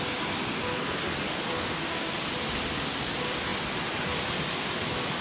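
Steady, loud rushing of a tall waterfall cascading down a rock face onto boulders.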